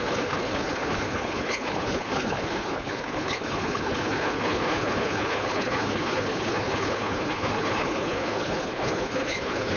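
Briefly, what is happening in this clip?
Sonalika DI 750 tractor's diesel engine running steadily as the tractor drives at speed, with loose metal rattling and clanking at irregular moments over the road.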